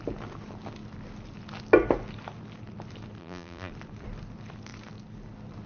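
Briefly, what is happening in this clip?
Instant noodles being stirred and lifted with silicone-tipped tongs in a pan of simmering broth: a steady low hiss from the pan, broken by a few sharp knocks of the tongs against the pan.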